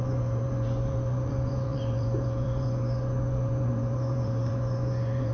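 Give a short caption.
A steady low hum with a fainter, thin higher tone held above it, unchanging throughout.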